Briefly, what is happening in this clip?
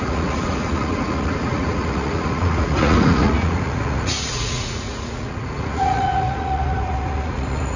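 Mack TerraPro front-loader garbage truck's diesel engine running as the truck pulls back from the dumpster.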